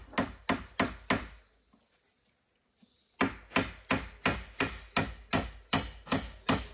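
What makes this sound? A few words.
hammer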